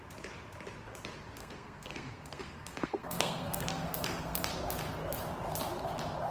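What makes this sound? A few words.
jump rope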